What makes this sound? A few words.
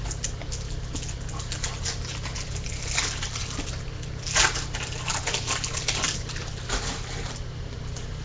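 card pack wrapper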